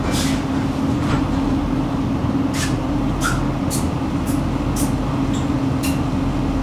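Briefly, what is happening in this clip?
Tram running with a steady rumble and a constant low hum.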